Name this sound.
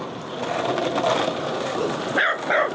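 dog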